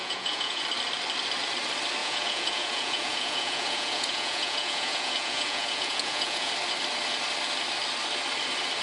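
Logan lathe running, its spindle turning an end mill held in the collet to mill a tool-post nut block clamped on the compound, with the carriage on slow automatic feed. Steady mechanical running with a few faint ticks.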